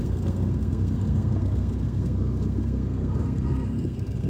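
Steady engine rumble and road noise of a moving auto-rickshaw, heard from the passenger seat.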